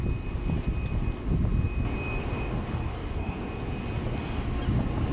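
Steady low rumble of wind buffeting the microphone on an open boat at sea, with a faint steady high whine running through it.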